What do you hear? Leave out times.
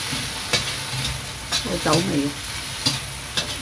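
Diced pork, dried shrimp and mushrooms sizzling in a hot wok while a metal slotted spatula stir-fries them. The spatula gives several sharp clacks and squeaky scrapes against the pan over a steady frying hiss.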